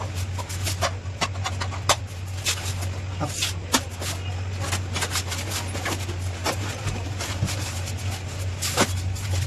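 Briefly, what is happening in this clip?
Vehicle engine running with a steady low hum, with scattered sharp clicks and knocks over it.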